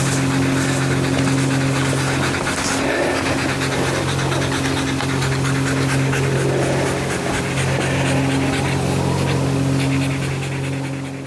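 German Shepherd dog panting rapidly and steadily after running, over a steady low hum; it all fades out near the end.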